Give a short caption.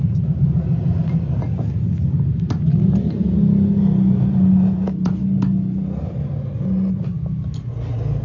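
Sharp taps and scrapes of a steel chisel splitting thin boards into strips.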